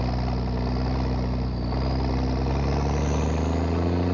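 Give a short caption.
M35 deuce-and-a-half army truck engine pulling under load, its pitch climbing steadily as the truck accelerates, with a high whine rising alongside.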